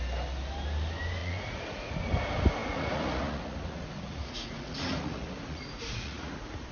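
Automated side-loader garbage truck working a short way off: its engine running, a rising whine, a sharp knock about two and a half seconds in, then a few clatters and a brief high squeal as a cart is handled.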